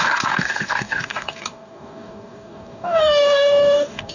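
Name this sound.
pouring liquid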